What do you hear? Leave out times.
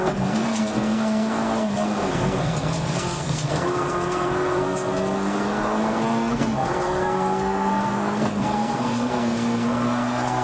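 Peugeot 106 Rallye's four-cylinder engine, heard from inside the cabin, revving hard under full throttle and climbing in pitch again and again, with drops at each upshift.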